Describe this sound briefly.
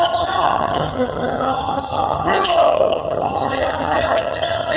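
Basketball being dribbled and bouncing on a hardwood gym floor during a game, in a large echoing gym, with indistinct voices of players and spectators calling out throughout.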